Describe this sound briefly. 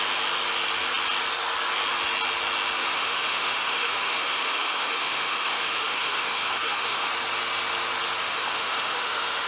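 Jigsaw with a scroll blade cutting through half-inch MDF, its motor running at a steady pitch under the rasp of the blade.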